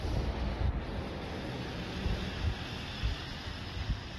Soundscapes > Urban
A bus passing the recorder in a roundabout. Recorded on a Samsung Galaxy A54 5G. The recording was made during a windy and rainy afternoon in Tampere.